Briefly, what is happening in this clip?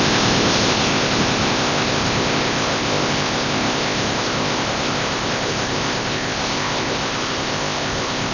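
A steady, even hiss that holds at one level throughout, with no thumps or other distinct events.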